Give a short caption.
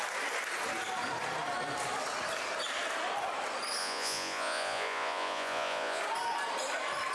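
Live gym sound of a basketball game: a basketball bouncing on the hardwood court amid indistinct crowd voices, echoing in a large hall.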